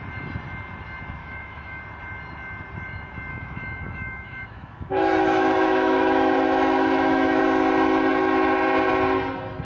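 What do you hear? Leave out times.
Norfolk Southern freight locomotive's multi-chime horn sounding for a grade crossing.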